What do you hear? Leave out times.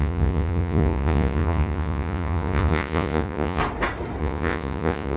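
Hiroshima Electric Railway streetcar no. 807 running past close by on street track, with a low rumble and its wheels clacking over the rails.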